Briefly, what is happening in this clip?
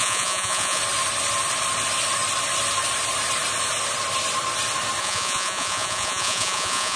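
Automatic sawmill line with twin vertical band saws running: a steady, even mechanical noise with a constant tone in it.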